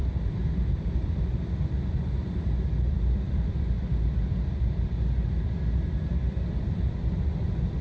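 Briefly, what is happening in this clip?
Steady cabin noise inside an Embraer 175 airliner on approach: a low rumble of airflow and its GE CF34 turbofan engines, with faint steady high whines over it.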